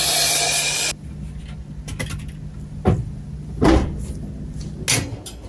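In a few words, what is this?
powder coating gun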